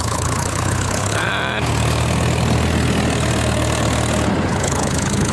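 Mahindra tractor diesel engines running steadily under heavy load in a tug-of-war, the lugged rear tyres spinning and churning dry dirt and gravel. A brief high-pitched sound about one and a half seconds in.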